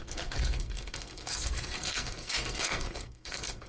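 Foil wrapper of a 2023 Panini Phoenix football hobby pack being torn open and crinkled by hand, a run of irregular crackles, loudest a little past halfway.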